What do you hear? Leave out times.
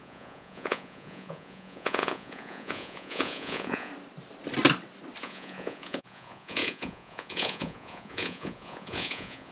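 Metal clanks as a bench vise is tightened.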